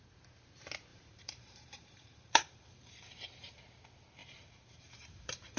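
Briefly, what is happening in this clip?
Hands handling a toy glider's thin wing sheet and its plastic fuselage piece: scattered clicks and rustles.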